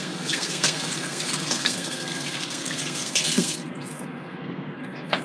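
Kitchen sink faucet running while hands are washed under it, the water splashing; the tap shuts off a little under four seconds in, followed by a single click.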